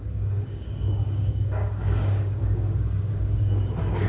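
A steady low rumbling hum runs throughout, with a faint thin high tone for about a second early on.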